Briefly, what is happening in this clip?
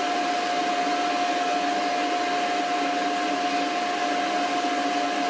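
A few light knocks as steel ring weights are set on the sand mould.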